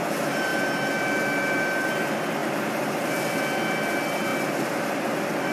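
A hovering camera drone's propellers whir steadily, with a thin high whine that comes and goes.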